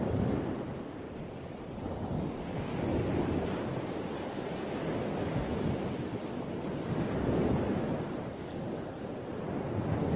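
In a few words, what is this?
ocean waves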